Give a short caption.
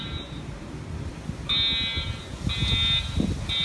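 Building fire alarm sounding a buzzy pulsed tone in the temporal-three evacuation pattern.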